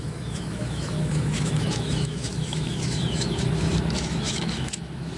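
A motor vehicle engine drones low and steady, louder from about a second in. Dadap serep leaves rustle and snap as they are picked by hand, and small birds chirp.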